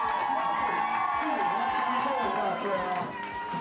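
A small crowd of people cheering and shouting together, many voices overlapping, with a steady high tone running underneath.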